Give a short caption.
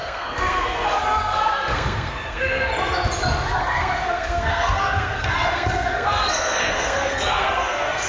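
Dodgeballs being thrown and bouncing on a wooden gym floor, many sharp hits scattered throughout, mixed with players' shouts and chatter echoing in a large gymnasium.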